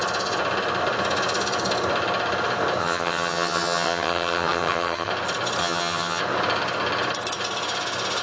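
Wood lathe running steadily at speed, spinning a wooden blank while a pencil held on the tool rest marks layout lines on it.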